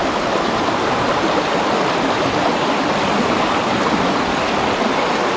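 Flowing water of the Black Drin river: a steady, even rushing.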